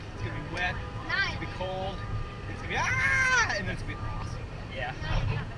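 People's voices calling out and exclaiming, without clear words. About two and a half seconds in comes one long, high-pitched shout that rises and falls, the loudest thing here. A steady low rumble runs underneath.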